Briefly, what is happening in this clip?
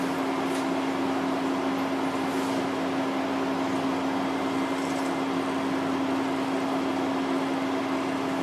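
Steady mechanical hum with one constant low tone, with a few faint light ticks.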